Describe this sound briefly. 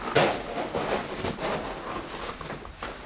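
Irregular crunching and scraping, with many short sharp clicks: footsteps on a gravel floor and a green plastic mat being lifted and handled.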